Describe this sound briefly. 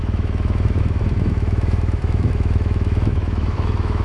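A 2016 BMW R1200GS's liquid-cooled boxer twin idles steadily through its stock exhaust.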